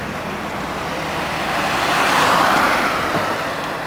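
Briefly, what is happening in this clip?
Engine hum and road noise of a moving taxi heard from inside the car.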